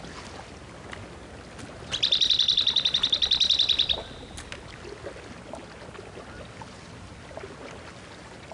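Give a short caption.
Guanaco alarm calls.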